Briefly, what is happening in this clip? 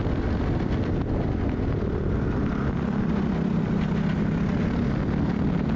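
Single-cylinder four-stroke kart engine running hard at racing speed, its pitch climbing along the straights and dropping back into the corners.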